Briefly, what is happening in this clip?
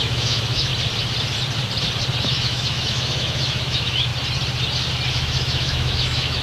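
Many small songbirds chirping and chattering continuously in a tree.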